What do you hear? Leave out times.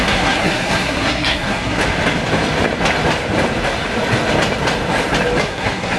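Electric commuter trains passing.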